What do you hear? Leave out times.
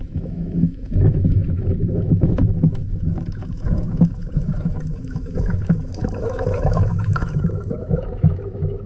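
Underwater camera sound of a spearfisher swimming: water rushing and bubbling against the housing.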